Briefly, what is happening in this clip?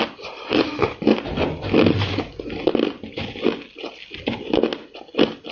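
A person biting and chewing a block of soft, frosty ice close to the microphone.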